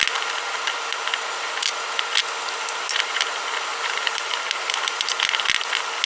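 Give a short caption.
Small metal hand tools and a machined aluminium adapter clicking and clinking as they are handled on a workbench: irregular sharp clicks, some in quick clusters, over a faint steady hum.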